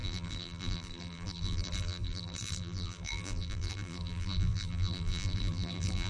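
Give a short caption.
Chickens clucking, with a spoon clinking against a metal bowl now and then.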